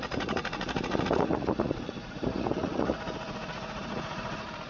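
Swaraj 724 XM tractor's two-cylinder diesel engine running under load, hauling a trailer heaped with soil, with an even beat of engine pulses that swells and eases.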